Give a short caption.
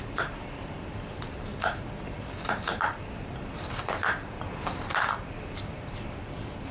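Hook knife carving into a block of birch wood, hollowing out a kuksa cup.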